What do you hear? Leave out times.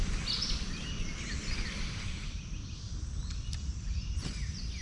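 Songbirds chirping in short, repeated phrases over a steady low rushing noise.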